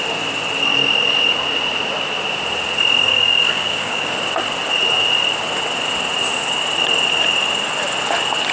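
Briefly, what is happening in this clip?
Crickets chirping: a faint, steady, high pulsing trill, with a few scattered sharp clicks.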